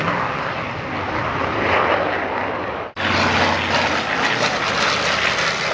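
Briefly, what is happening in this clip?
Propeller aircraft engines running steadily.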